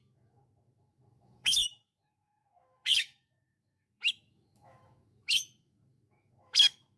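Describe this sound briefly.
Javan myna (jalak kebo) calling in full voice.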